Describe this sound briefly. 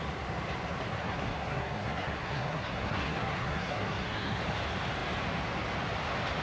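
Freight train of open hopper cars rolling past, with steady steel-wheel-on-rail noise.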